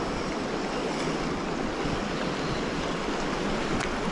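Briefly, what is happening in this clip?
River water running over a riffle: a steady rushing.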